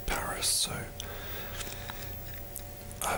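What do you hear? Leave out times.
Close-miked chewing and crunching of popcorn in the mouth, in short irregular bursts.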